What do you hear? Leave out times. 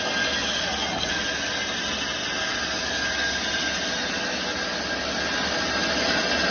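Kyungdong industrial band saw cutting through steel high-pressure pipe, the blade grinding steadily through the metal under coolant. A steady high-pitched whine runs through the cutting noise.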